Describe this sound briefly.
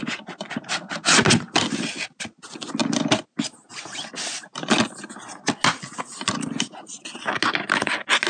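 Plastic DVD and Blu-ray cases being handled and shuffled on a blanket: irregular scraping and rustling with many sharp clicks.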